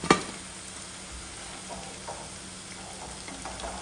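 Coconut oil sizzling steadily in a frying pan where semolina-coated jackfruit slices are frying, with one sharp click about a third of a second in.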